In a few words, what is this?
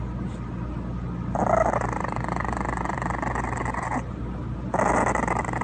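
puppy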